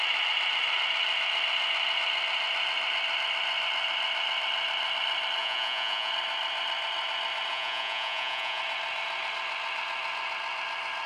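HO scale model freight train running past: the metal wheels of its covered hopper cars roll and rattle along the track in a steady clatter that slowly fades as the train moves away.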